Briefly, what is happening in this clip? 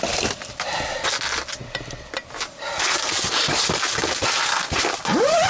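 Rustling and crinkling of heavy winter clothing and gear being handled.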